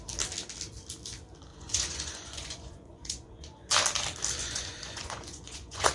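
Foil Pokémon booster pack wrapper crinkling and crackling as it is pulled open by hand, with a louder stretch of crinkling starting suddenly about three and a half seconds in.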